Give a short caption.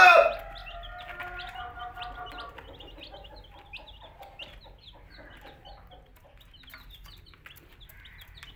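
Baby chicks peeping continually.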